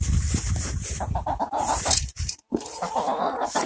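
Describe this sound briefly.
Rhode Island Red hens clucking.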